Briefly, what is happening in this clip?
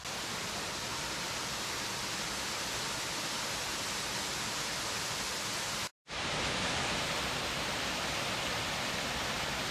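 Rushing mountain stream.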